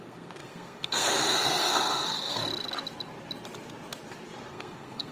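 A forceful exhaled breath blown into a handheld spirometer (lung-age meter) for about a second and a half, with a steady high whine through the blow. A few short high beeps from the meter follow.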